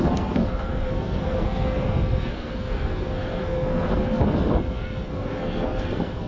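Wind rushing over the microphone of a camera carried along on a bike ride, a steady low rumble. A faint steady hum holds one pitch through most of it and stops shortly before the end.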